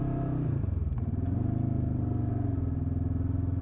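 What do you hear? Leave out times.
Kawasaki side-by-side engine running at road speed.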